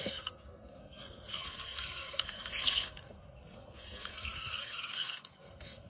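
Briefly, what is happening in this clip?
RC rock crawler's small electric motor and geared drivetrain whining at a high pitch in several on-off throttle stretches, with short pauses between them, as the truck creeps up a steep rock face.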